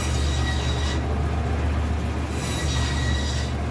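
Electric meat band saw running with a steady low hum, and a high squealing whine that comes in twice for about a second each time.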